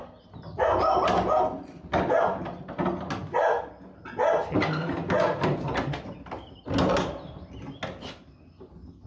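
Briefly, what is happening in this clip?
An iron key being worked and rattled in the stiff old lock of a heavy wooden door, with repeated metallic clicks and knocks. A dog barks at times.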